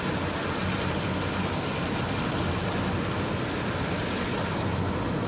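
A car driving at a steady speed, heard from inside the cabin: even tyre and road noise with a steady low engine hum.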